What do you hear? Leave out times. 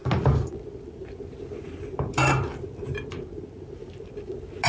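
Metal spoon clinking and scraping against a metal pan and a glass baking dish as chicken and eggplant filling is spooned onto a layer of rice, in a string of separate clinks and scrapes.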